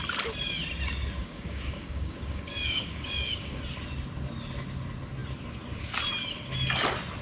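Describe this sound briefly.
Evening lakeside ambience: a steady high drone of crickets and other insects, scattered short bird chirps, and a low rumble underneath. A few brief whooshes break in.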